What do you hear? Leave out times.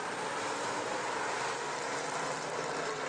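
A field of Street Stock race cars running together as a pack, their engines loud and continuous.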